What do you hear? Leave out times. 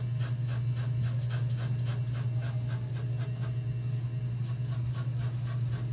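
Pencil scratching on paper in quick, repeated hatching strokes, over a steady low hum.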